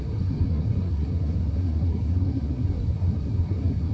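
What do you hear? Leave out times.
Cabin noise of an Embraer ERJ-135 regional jet descending on approach with flaps down: a steady low rumble of airflow and engines, with a faint steady high whine from the rear-mounted turbofans over it.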